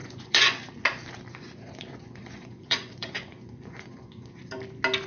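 Metal spoon stirring thick caldereta sauce in a skillet, knocking and scraping against the pan in a few sharp clinks. The loudest clink comes about half a second in, and more come in a cluster mid-way and twice near the end.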